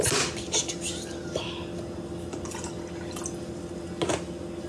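Sharp clicks and ticks of a plastic bottle's screw cap being twisted and handled. The loudest click comes about a third of a second in, a few lighter ones follow, and there is a double click near the end, over a steady low hum.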